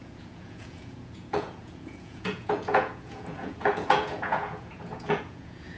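Metal pliers clicking and knocking against the neck of a glass wine bottle as a stuck cork is worked loose, in a string of about eight sharp clinks starting about a second in.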